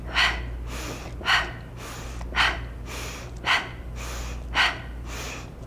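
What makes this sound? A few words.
breathing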